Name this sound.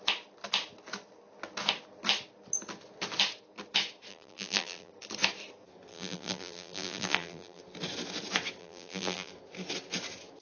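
food preparation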